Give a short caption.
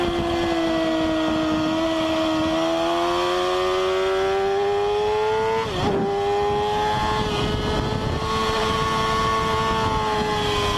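Inline-four sportbike engine at high revs on track, heard from onboard over heavy wind rush. Its pitch climbs and falls as the rider works the throttle through corners.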